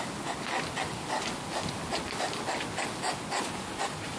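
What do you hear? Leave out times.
European hedgehogs grunting.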